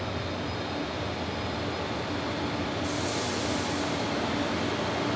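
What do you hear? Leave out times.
KTX-Sancheon high-speed train pulling into a station platform, its running noise growing steadily louder as it nears and draws alongside.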